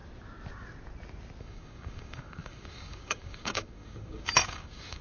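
Metal latch of a farm gate being worked by hand: a few sharp clicks, then a loud metallic clank with a brief high ring about four and a half seconds in.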